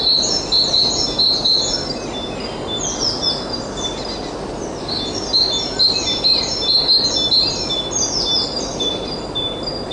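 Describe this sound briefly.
A small songbird singing.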